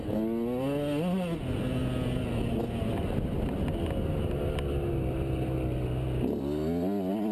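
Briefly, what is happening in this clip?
Yamaha YZ125's two-stroke single-cylinder engine being ridden hard. It revs up through the gears and backs off again, its pitch climbing and falling over and over, with the revs dropping away sharply several times.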